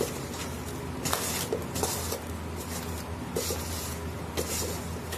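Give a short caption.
A hand mixing boiled cauliflower florets with gram flour and rice flour in a steel bowl: irregular short rustling noises over a steady low hum.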